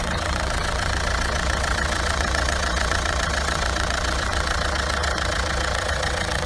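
Hyundai 2.2-litre D4HB four-cylinder common-rail turbodiesel idling steadily.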